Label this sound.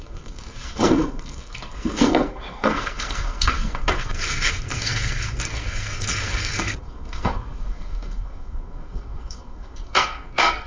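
wet cabbage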